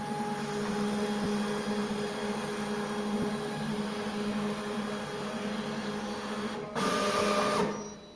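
TSC TTP-2610MT industrial thermal transfer label printer feeding label stock through its media sensor during calibration: a steady motor whir with a hum. It grows louder and brighter for about the last second, then stops near the end.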